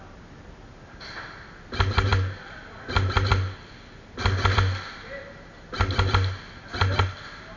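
Airsoft electric rifle firing five short bursts, each about half a second of rapid clicks over the gearbox motor's hum.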